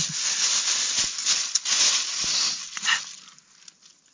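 Clear plastic food bag rustling and crinkling as it is handled and opened, with small crackles, stopping about three seconds in.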